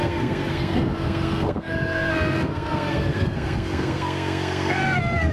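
Single-cylinder four-stroke engine of a Honda 125 motorcycle running steadily to drive a tubewell water pump, with a strong jet of water gushing from the pump pipe and splashing into a concrete tank.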